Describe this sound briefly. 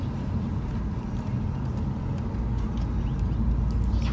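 Car driving at low speed, heard from inside the cabin.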